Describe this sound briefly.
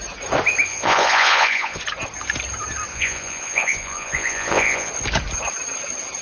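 Tropical forest ambience.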